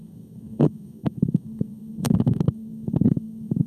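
A steady low hum with a run of close, sharp knocks and clicks over it, singly and then in quick clusters, typical of a camera being handled as the recording is stopped.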